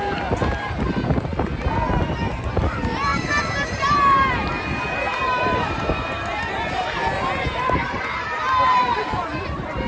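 Crowd of parade spectators talking and calling out, many voices overlapping at once.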